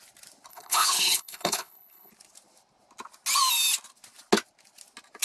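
Power drill driving screws into a wooden board in three short bursts, the motor whine dropping in pitch as each screw bites. Sharp clicks come between the bursts.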